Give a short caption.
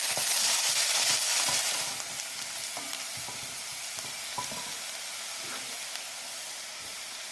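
Chopped red onion sizzling loudly in hot olive oil in an enamelled cast-iron pot.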